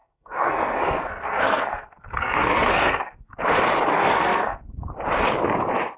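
Skis carving turns on groomed snow: a scraping hiss of the edges on each turn, about one a second, five in a row, with wind rumbling on the camera microphone.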